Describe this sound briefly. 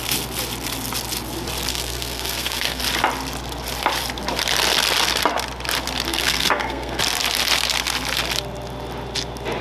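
Thin plastic bag of buttercream crinkling and rustling as gloved hands twist it and push it into a piping bag, with a few sharp clicks along the way.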